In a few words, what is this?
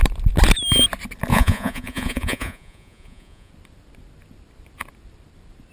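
kayak paddling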